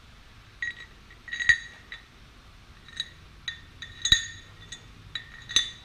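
Small metal bolts and a metal gearbox-housing casting clinking together as the bolts are handled and fitted into the casting's holes: about a dozen sharp metallic clinks, each ringing briefly.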